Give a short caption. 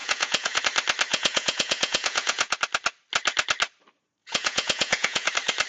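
Battery-powered Desert Eagle-style gel blaster firing gel beads on full auto, a rapid even rattle of shots. It fires in three bursts.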